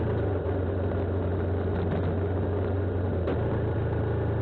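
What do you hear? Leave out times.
Motorcycle engine running under way, its pitch drifting slowly up and down with the throttle. A few short sharp clicks come through along the way.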